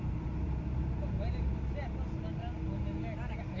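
Steady low rumble of a vehicle's engine and road noise heard inside the passenger cabin, with scattered voices.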